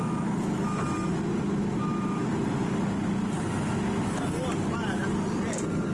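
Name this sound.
heavy equipment engine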